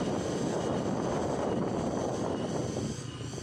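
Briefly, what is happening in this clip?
Motorcycle riding along a road, engine running under a steady rush of wind and road noise.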